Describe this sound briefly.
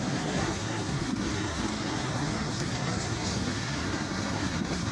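Passenger train running along the line, heard from aboard: a steady, loud noise of wheels on rails and carriage running gear.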